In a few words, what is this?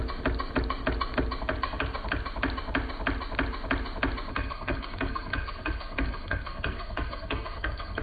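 model steam engine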